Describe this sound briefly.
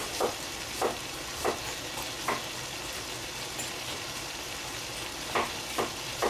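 Vegetables sizzling in a frying pan while a utensil stirs them, clacking against the pan in runs of sharp knocks with pauses between.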